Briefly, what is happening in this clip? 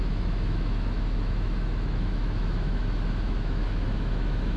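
Helicopter in flight heard from inside the cabin: the steady, loud drone of rotor and engine.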